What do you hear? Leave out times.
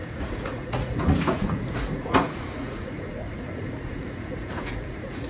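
Low, steady hum of aquarium filter equipment, broken by scattered faint knocks and clatters of things being moved about during a search for a missing siphon head.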